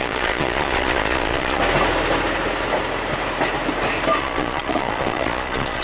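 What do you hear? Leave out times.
DGS 62-PLS dynamic track stabilising machine and its trailing coach passing close by.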